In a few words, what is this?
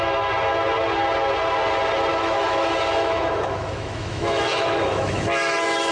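train horn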